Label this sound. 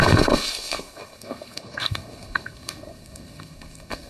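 rustling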